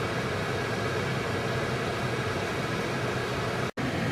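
Steady engine and road noise of a car heard from inside the cabin while driving, with a low hum under it. The sound breaks off for an instant near the end.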